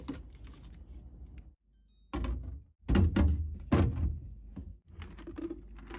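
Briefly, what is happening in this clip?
Handling noise from food packs: drink boxes and bottles knocked and set into a refrigerator door bin with a run of thunks and clatters. Later, scissors snip and plastic shrink-wrap crinkles and tears as a pack of plastic jelly cups is cut open on a wooden table.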